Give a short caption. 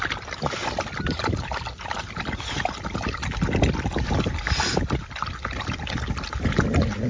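Several dogs lapping liquid from a plastic tub, with quick irregular slurps.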